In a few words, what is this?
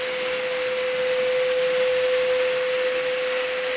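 fogger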